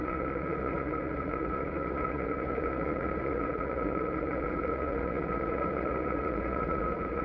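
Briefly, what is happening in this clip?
Polaris Sportsman 570 ATV's single-cylinder engine running at a steady cruise, heard from on board, with a steady whine over the engine noise.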